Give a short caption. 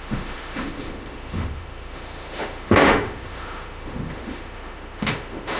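A sheet-metal roofing panel being handled and set into a hand bending brake.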